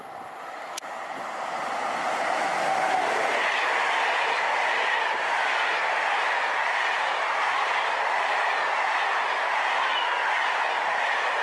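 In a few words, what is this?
passenger train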